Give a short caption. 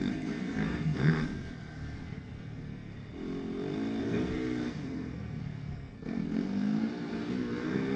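Yamaha YZ450F's single-cylinder four-stroke engine revving hard as the bike accelerates, its pitch climbing again and again through the gears.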